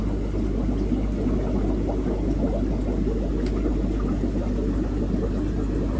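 Steady bubbling and trickling of aquarium water from the tank's filtration, with a low steady hum under it.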